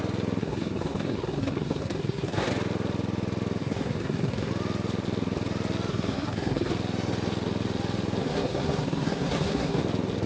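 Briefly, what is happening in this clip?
Riding lawnmower's engine running steadily, close to the microphone on its hood.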